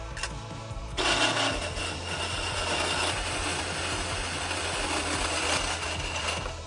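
Giant wood lathe running under its electric motor: a loud, steady whirring hiss with a high whine in it, starting about a second in and dropping away near the end.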